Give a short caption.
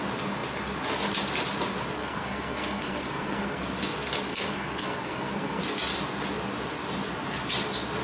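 A metal spoon clinking and scraping against a dish and plate as chopped spring onion and celery leaves are scattered over an omelette: irregular small taps with light rustling.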